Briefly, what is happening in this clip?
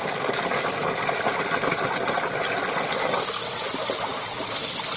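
A spout of water gushing and splashing onto wet rocks as hands rinse vegetables in the falling stream. A faint, steady whirring drone runs underneath.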